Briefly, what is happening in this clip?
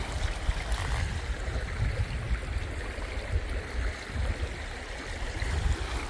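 Shallow mountain creek running over a rocky bed, a steady rushing.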